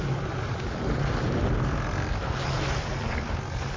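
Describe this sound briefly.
Jet ski engine running steadily on the water, with wind buffeting the microphone and the wash of water and waves.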